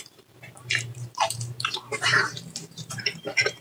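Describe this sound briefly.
A person chewing a mouthful of curry and fried rice: a faint, irregular run of wet chewing clicks and mouth sounds.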